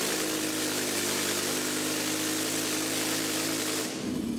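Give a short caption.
BMW M5's S85 V10 engine cold-starting on open exhaust manifolds with no exhaust system.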